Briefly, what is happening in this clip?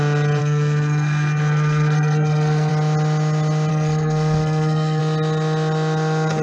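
Electric motor and shaft of a shaft-balancing lab rig running at about 6000 RPM with a steady hum of several tones, the shaft still balanced with no unbalance screw fitted.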